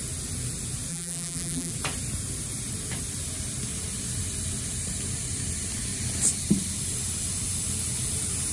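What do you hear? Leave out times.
Steady faint hiss of compressed air from the pneumatic lines and solenoid valves of the filling machines, over a low hum.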